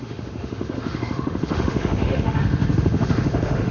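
A motor vehicle's engine passing close by, its rapid pulsing growing louder toward the end, with street voices in the background.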